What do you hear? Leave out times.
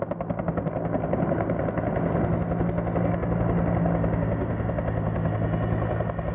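Firefighting helicopter flying low over the water.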